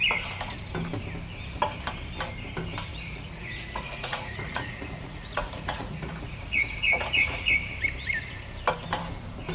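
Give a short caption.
A spoon stirring and turning cooked chicken biryani in a pot, with repeated scrapes and clicks against the pot. Birds chirp in the background in several short runs.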